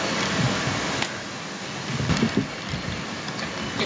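Audience applause, dying down about a second in, with low bumps from a microphone being handled and adjusted on its stand.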